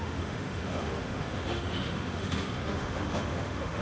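Steady background hubbub of a busy street food stall, with faint voices and two sharp clicks about two and a half and three and a third seconds in.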